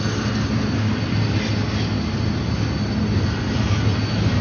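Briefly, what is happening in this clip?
Double-stack intermodal container train rolling past at close range: a loud, steady rumble of steel wheels on the rails.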